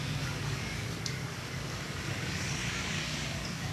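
Outdoor ambience: a steady low rumble, with a few faint high chirps and a single brief click about a second in.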